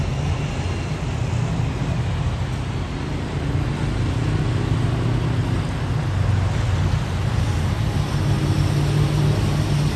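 Road traffic heard from high above a city street: a steady low rumble, with a faint engine hum coming up in the middle and again near the end.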